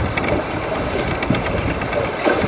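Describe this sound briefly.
Wind buffeting the microphone and water rushing along the hull of a J/111 sailing yacht under sail.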